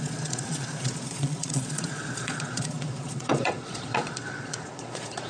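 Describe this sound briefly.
Wood and coal fire crackling in the open firebox of a small steam boiler, with scattered small pops over a low steady hum.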